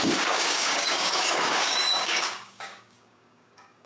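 A 27-inch CRT television's picture tube imploding when struck by an AA battery fired from an air cannon. A sudden loud crash of shattering glass runs on for about two seconds, then dies away into a few scattered clinks of glass shards settling.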